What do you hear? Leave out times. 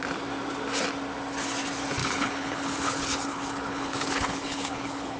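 A cardboard iPad mini box being opened by hand: the lid is slid off the base, with soft scraping and rustling of the cardboard and light taps.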